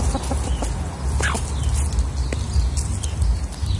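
Hens clucking while they feed, with a few short clucks at the start and a longer call falling in pitch about one and a half seconds in, over a steady low rumble.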